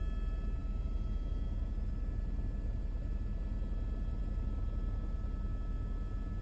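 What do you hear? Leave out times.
Helicopter in flight: a loud, steady rumble of rotor and engine with a constant high whine above it.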